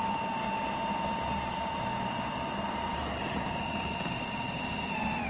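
Food processor motor running at a steady high whine while blending kibbeh dough of minced meat and soaked bulgur. Near the end it is switched off and its pitch falls as it spins down.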